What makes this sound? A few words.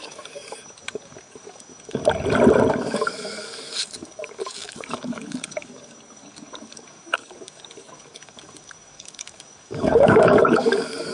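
water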